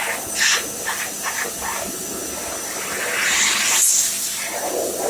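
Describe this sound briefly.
Phs Airstream Vitesse electric hand dryer blowing, a loud, hissing rush of air that swells and dips unevenly as hands move in and out of the airflow.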